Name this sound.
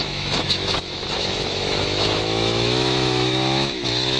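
motorcycle engine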